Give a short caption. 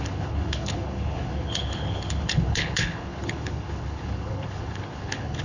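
Hard plastic shell and legs of a toy praying mantis being handled and pressed together: irregular sharp clicks and snaps over a low rumble.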